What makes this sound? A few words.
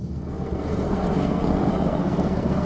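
outboard motor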